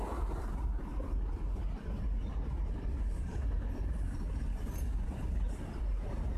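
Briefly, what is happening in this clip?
City street traffic noise.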